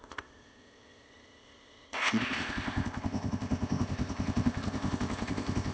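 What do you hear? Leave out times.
Yamaha TW200's air-cooled single-cylinder four-stroke engine.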